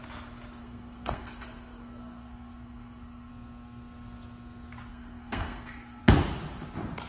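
A gymnast's feet landing on a balance beam with dull thuds, then a thud as she springs off the beam for her dismount and the loudest thud as she lands it on the mat, over a steady electrical hum.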